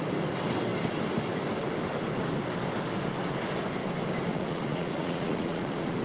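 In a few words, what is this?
freight train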